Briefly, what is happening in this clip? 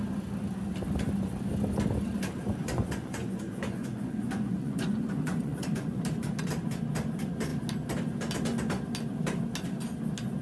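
Mechanical power hammer running, its motor humming steadily under a rapid, unbroken stream of blows on a red-hot steel pickaxe head.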